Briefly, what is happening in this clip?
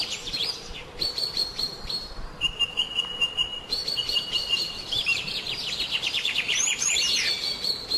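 Birdsong: several small birds chirping and trilling together in a busy chorus.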